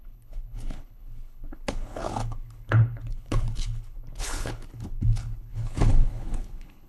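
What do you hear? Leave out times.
Cardboard shipping case being slit open with a hobby knife and unpacked: tape and cardboard scraping and tearing, rustling, and sealed hobby boxes being handled and set down with several sharp thumps.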